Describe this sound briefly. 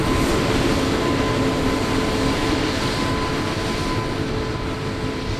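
Jet airliner's engines passing.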